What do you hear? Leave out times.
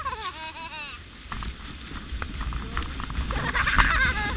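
A girl laughing and squealing with a wavering, falling pitch while sliding down a luge track on a sled, over a steady low rumble of the sled on the snow and wind on the microphone.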